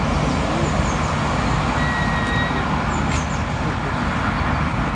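Outdoor park ambience: a steady low rumble, with a few faint high chirps about a second in and around three seconds in.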